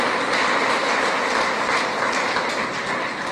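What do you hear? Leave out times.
Audience applauding.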